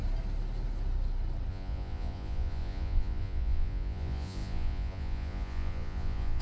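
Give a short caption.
Car driving at low speed, heard from inside the cabin: a steady low rumble of engine and tyre noise, with a few brief clicks or knocks.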